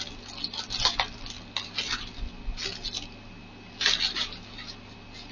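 Plastic packaging crinkling and rustling in a handful of short, irregular bursts as a package is handled and torn open by hand.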